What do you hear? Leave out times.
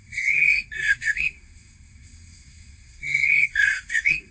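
Female white-rumped shama singing in six short bursts, each of clear whistled notes that rise and fall, mixed with rapid high trills.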